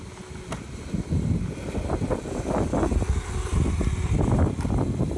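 Small electric scooter riding past close by on asphalt, its motor and tyres heard under an irregular, gusty rumble of wind on the microphone that grows louder about a second in.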